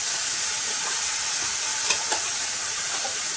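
Rice and pequi frying in a pot over a wood fire: a steady sizzle, with a few light clicks from stirring about halfway through.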